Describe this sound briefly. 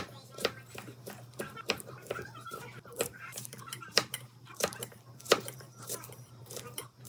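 Kitchen knife cutting vegetables on a bamboo cutting board.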